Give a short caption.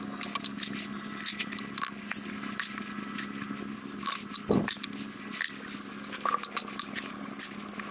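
Wet concrete being scooped from a plastic tub with a small hand shovel and pushed into a stainless-steel bowl mold: irregular clicks, scrapes and taps of the shovel against the tub and the metal rim, over a faint steady hum.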